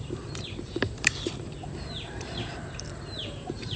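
Outdoor birds chirping: short calls that each fall in pitch, repeating about twice a second through the second half. A couple of sharp clicks about a second in.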